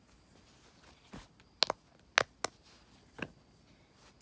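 Silicone pop-it fidget toy having its bubbles pressed: a few sharp, separate pops, the loudest about halfway through. A brief handling thump near the end.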